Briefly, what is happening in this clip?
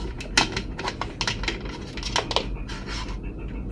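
Kitchen handling sounds of a portable blender cup and a protein powder pouch: rustling, scraping and plastic clicks.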